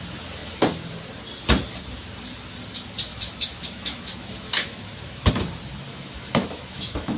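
Cooking oil heating in a wok, giving scattered sharp pops and a quick run of small crackles about two and a half to three and a half seconds in, over a steady low hum.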